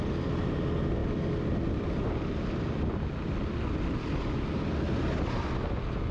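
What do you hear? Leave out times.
Motorbike being ridden at a steady road speed: a continuous engine and road rumble with wind buffeting the microphone, with no breaks or sudden sounds.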